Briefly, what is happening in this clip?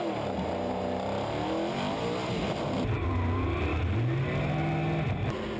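Ford Mustang RTR drift car's engine revving up and down hard through drifts, with tyre squeal. The sound jumps from shot to shot.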